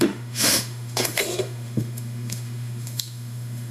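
Hands rubbing and patting at the hair near the microphone: a few short rustles in the first second and a half, then three single soft clicks, over a steady low hum.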